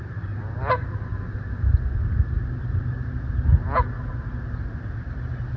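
A goose honking: two short single honks about three seconds apart, over a low rumble.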